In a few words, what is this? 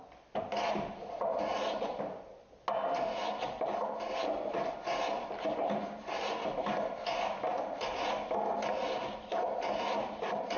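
hand plane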